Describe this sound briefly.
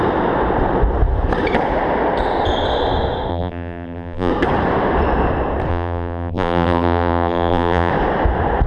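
Squash rally.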